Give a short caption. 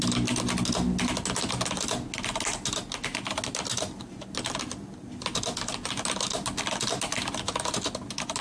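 Fast, continuous typing on a Roccat Ryos MK mechanical keyboard with Cherry MX Black linear switches: a dense clatter of keystrokes and keycaps bottoming out.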